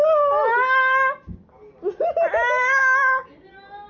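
A child wailing and whining in two long, high, wavering cries, the second starting about two seconds in.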